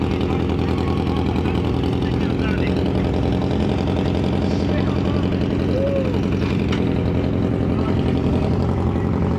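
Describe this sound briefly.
Vintage racing motorcycle engines running loud.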